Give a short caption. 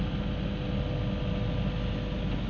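Kubota KX080-3 excavator's diesel engine running steadily while its hydraulics work the boom, arm and bucket.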